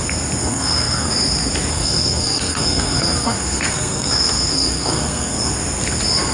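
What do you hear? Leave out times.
Insects chirping in a steady pulsing trill, with faint crinkles and clicks from a plastic sauce sachet being squeezed and paper hot-dog wrappers being handled.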